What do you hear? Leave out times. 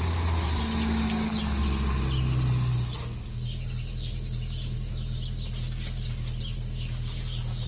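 Pickup truck engine running.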